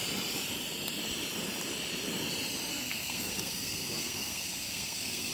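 Jetboil camp stove's gas burner running with its water at a boil: a steady, even roar.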